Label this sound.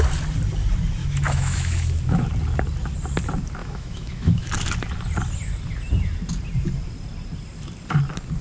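trolling motor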